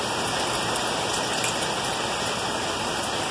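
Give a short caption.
Steady, even hiss like falling rain, with faint scattered ticks.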